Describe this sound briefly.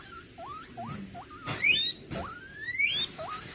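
Guinea pig wheeking: a run of short rising squeaks, broken by four or five louder, higher rising whistles.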